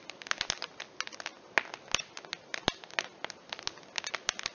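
Wood campfire crackling: irregular sharp snaps and pops, several a second.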